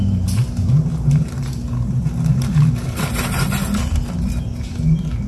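Hands fastening a cattle-panel trellis to a post: small clicks and a brief crinkling rasp about three seconds in, over a low wavering sound.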